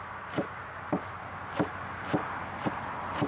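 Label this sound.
cleaver chopping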